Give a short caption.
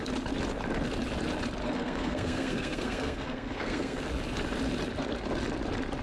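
Wind buffeting the microphone of a mountain biker's camera, with the tyres rolling over a dry dirt and gravel trail. The rumbling noise dips briefly a few times.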